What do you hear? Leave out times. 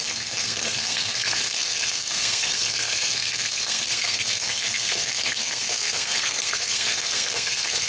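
Whole capelin frying in hot oil in a nonstick wok: a steady sizzle with crackling that starts sharply as the first fish goes into the oil and carries on as more fish are added.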